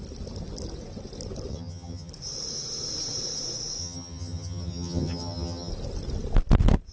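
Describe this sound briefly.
Scuba diver breathing underwater through a regulator.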